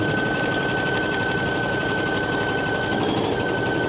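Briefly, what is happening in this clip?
Baby Lock embroidery machine stitching a placement line: a few light clicks.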